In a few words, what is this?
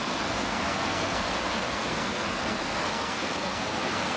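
waterfall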